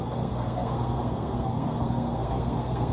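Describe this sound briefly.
Sumitomo SH130LF crawler excavator's diesel engine running with a steady hum while the machine works.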